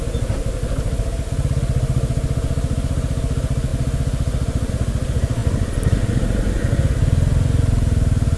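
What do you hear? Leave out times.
Motorcycle engine running steadily while riding, fairly quiet, with a fine rapid pulse and no revving up or down.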